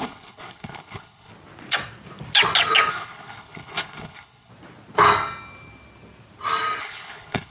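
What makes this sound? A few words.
whistle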